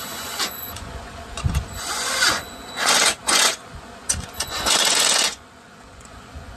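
Cordless drill running in short spurts as it drives screws into a chainsaw's housing: two quick runs about three seconds in, then a longer one a moment later.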